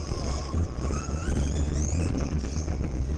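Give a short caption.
Electric motor of a Kyosho Mini-Z RC car whining as it drives, heard from on board over a heavy rumble and rattle of the little car running on a carpet track. The whine holds steady.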